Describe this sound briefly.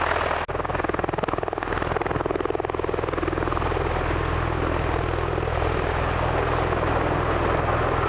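Bell Boeing V-22 Osprey tiltrotor with its Rolls-Royce T406 engines and proprotors running: a loud, steady rushing rotor noise over a deep, even hum.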